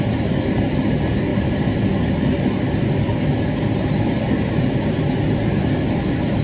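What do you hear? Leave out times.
A steady low mechanical hum in a kitchen.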